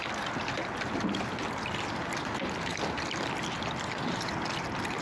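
Raccoons foraging in a plastic kiddie pool: scattered small clicks and crunches as they handle and chew crunchy cereal, with one sharper click about two and a half seconds in, over a steady background hiss.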